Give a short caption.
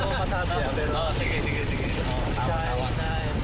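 Motorcycle engine of a sidecar tricycle running steadily while the vehicle is under way, a continuous low hum, with people talking over it.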